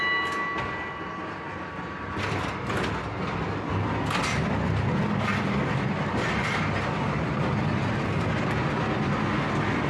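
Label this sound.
train car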